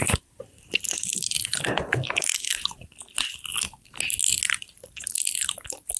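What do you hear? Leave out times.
Wet mouth sounds made right on the ear of a binaural microphone.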